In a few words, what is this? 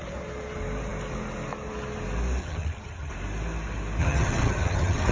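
car engine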